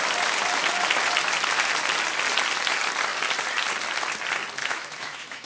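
Theatre audience laughing and clapping, a dense crowd sound that thins out and fades away near the end.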